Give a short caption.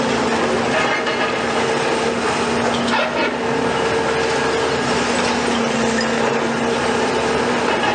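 Hydraulic demolition excavators, a Volvo EC250 and a CAT 374F long-front, running steadily with a constant engine and hydraulic drone.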